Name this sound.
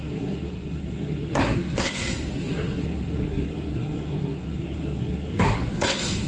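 softball bat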